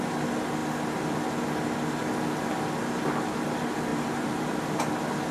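A steady low electrical hum with a faint hiss, unchanging throughout.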